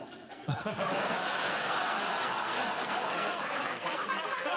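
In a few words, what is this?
crowd laughter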